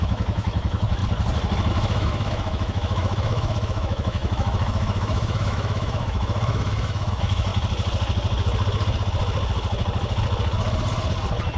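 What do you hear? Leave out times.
Royal Enfield Himalayan's single-cylinder engine running steadily as the motorcycle is ridden along.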